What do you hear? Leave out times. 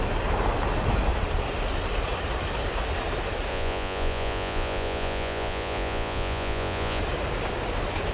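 Train running along the rails with a steady rumble and wheel clatter.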